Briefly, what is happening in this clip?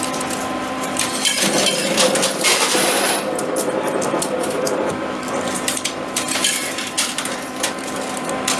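Coin pusher arcade machine in play: coins dropping onto the pusher tray and clinking against the heaped coins, in many irregular clicks and clatters over a steady hum.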